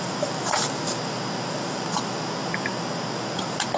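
A shrink-wrapped cardboard trading-card box handled and turned over in the hands, giving a few faint, short clicks and taps of the wrap and box, the last two close together near the end.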